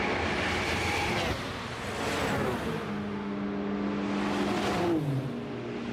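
Race cars passing one after another at speed, each engine note dropping sharply in pitch as it goes by: one about a second in, another just past four and a half seconds in, with the next car closing near the end.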